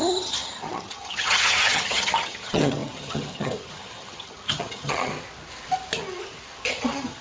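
Bathwater splashing and dripping as a wet washcloth is worked over a baby in a plastic bath seat, in irregular bursts, with one sharp knock about two and a half seconds in.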